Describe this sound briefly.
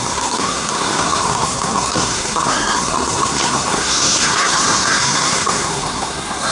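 Dental saliva ejector sucking steadily in a patient's open mouth.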